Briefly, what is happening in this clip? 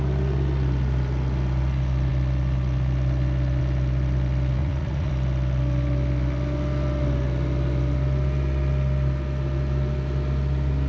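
A diesel engine of compact earthmoving equipment running steadily.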